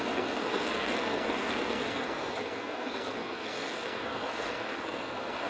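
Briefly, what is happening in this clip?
Harrier jump jet hovering, its jet engine giving a loud, steady noise that swells and eases a little.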